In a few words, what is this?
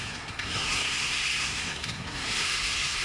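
skis on snow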